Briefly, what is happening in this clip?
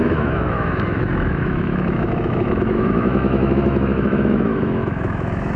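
Dirt bike engine revving up and down while riding, its pitch rising and falling again and again as the throttle opens and closes.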